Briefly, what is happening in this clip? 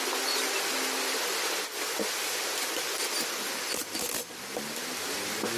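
Metal parts of a brush cutter's clutch being handled and fitted.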